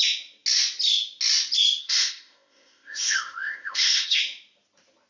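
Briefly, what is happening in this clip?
A caged drongo singing: loud, harsh chattering phrases repeated in quick bursts with short gaps between them, and a few whistled zigzag notes mixed in.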